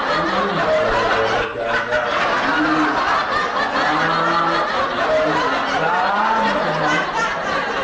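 Snickering, chuckling laughter over a steady hiss, with short pitched laugh sounds scattered throughout.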